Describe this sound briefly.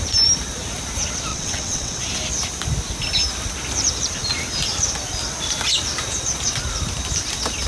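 Birds chirping and calling from the vegetation.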